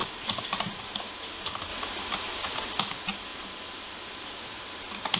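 Typing on a computer keyboard: scattered single keystroke clicks at an unhurried, irregular pace, over a steady background hiss.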